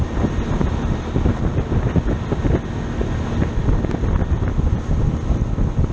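Heavy wind buffeting on the microphone of a fishing boat under way, over the steady running of its outboard motor.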